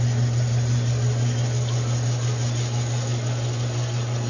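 Wet shaker table running: a steady low mechanical hum from its drive, unchanging throughout, with a brief break near the end.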